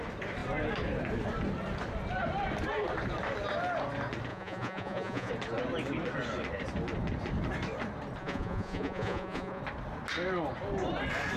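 Low voices chattering at a baseball game. About ten seconds in, a baseball bat cracks sharply against the ball, and the voices rise after it.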